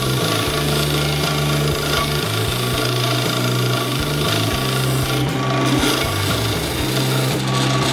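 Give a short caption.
Homemade drum sanding spindle turning in a drill press, a plywood edge held against the abrasive: a steady rasping hiss of sandpaper on wood over the machine's running hum.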